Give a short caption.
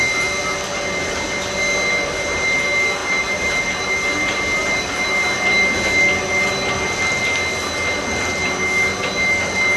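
Roll-fed label printing machine with UV, laminating and die-cutting units running steadily: a continuous mechanical hum with a steady high-pitched whine over it.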